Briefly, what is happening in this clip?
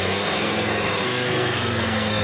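Diesel engine of an off-road 4x4 stuck in deep mud, revving up and down as the driver tries to drive it free.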